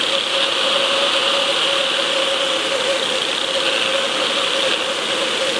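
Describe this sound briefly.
Underwater sound from a camera towed behind a trolling boat.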